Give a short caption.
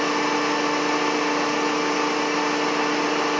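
Steady mechanical hum with a couple of clear steady tones over a hiss, like a running motor or fan.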